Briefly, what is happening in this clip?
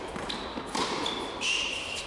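Tennis balls struck by rackets and bouncing on an indoor hard court during a baseline rally.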